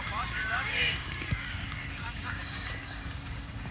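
Players and spectators shouting on a soccer field, with a single thud of a ball being kicked about one and a half seconds in.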